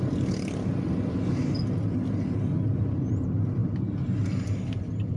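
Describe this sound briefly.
Steady low vehicle rumble of engine and road noise, heard from inside a car moving in slow traffic.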